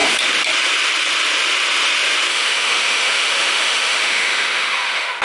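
Food processor running, its blade chopping cooked turkey with a steady whir, then stopping with a click near the end.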